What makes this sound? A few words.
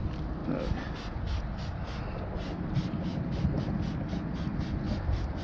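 spray bottle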